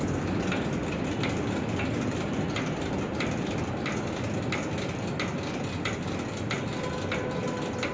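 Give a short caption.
Factory machinery running steadily.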